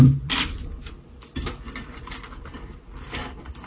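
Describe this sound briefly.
Kitchen plating sounds: scattered clicks and knocks of utensils, food and a ceramic plate being handled.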